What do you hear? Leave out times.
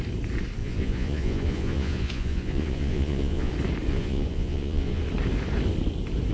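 Wind buffeting a handlebar-mounted GoPro's microphone on a fast mountain-bike descent. It is mixed with a steady low rumble of tyres on gravel and dirt single-track, and now and then a small click or rattle from the bike.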